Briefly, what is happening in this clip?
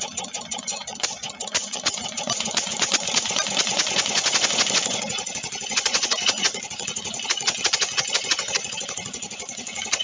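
Single-cylinder diesel power tiller engine running just after starting, its firing beats coming in a rapid even rhythm.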